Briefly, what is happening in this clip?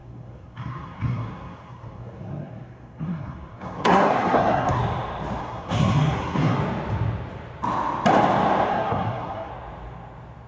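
Racquetball rallies: sharp smacks of the rubber ball off racquets and the court walls, each one echoing in the enclosed court. The hits come in two bunches.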